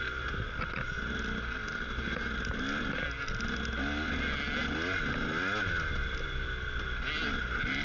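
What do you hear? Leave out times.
KTM 300 two-stroke dirt bike engine, close up, revving up and down again and again as the bike is ridden along a rough bush trail. Short knocks and rattles from the bike over the ground run through it.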